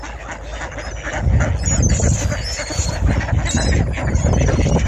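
A crowded flock of mallard ducks calling together in a dense din, with high squeaky calls mixed in; it grows louder about one and a half seconds in.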